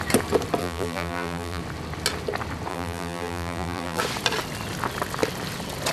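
A wok of water boiling with pork offal makes a steady hiss, broken by several sharp clinks of steel tongs against a steel colander as the boiled pig intestines and pig head are lifted out.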